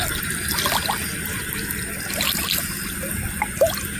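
A hand groping and swishing through shallow, weedy water while feeling for a fish by hand, with small splashes and dribbling drips.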